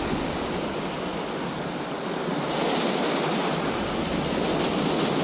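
Small waves breaking and washing onto the shore, growing louder from about halfway through.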